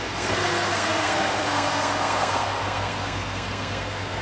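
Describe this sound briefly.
Diesel generator set running steadily: a constant low hum under machine noise.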